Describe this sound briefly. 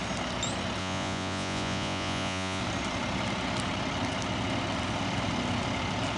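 A heavy vehicle's engine running steadily.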